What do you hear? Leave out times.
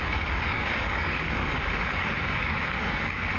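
Loud, steady rush of freefall wind buffeting a helmet-mounted camera's microphone.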